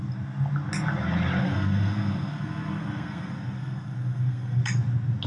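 Low, uneven rumble of outdoor background noise on a handheld phone microphone, with two short clicks, one about half a second in and one near the end.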